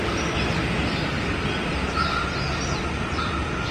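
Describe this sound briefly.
Steady background noise of an open-air metro platform with small birds chirping over it, many short high chirps.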